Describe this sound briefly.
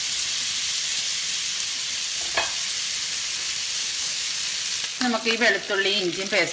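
Butter sizzling in a hot metal kadai, a steady hiss.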